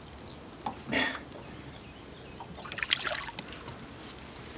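A hooked mullet splashing at the water's surface beside a boat, with a short splash about a second in, then a few sharp clicks and knocks around three seconds in as it is lifted out on the line. A steady high-pitched buzz runs underneath.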